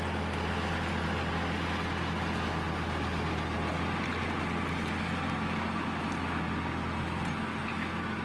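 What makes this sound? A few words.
tractor engine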